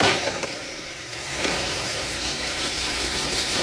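Steady machinery noise of a factory floor, with a short handling noise just after the start and a fainter one a little later.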